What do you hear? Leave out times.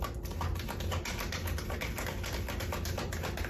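A deck of tarot cards being shuffled by hand: a rapid, uneven run of soft clicks as the card edges slip against each other.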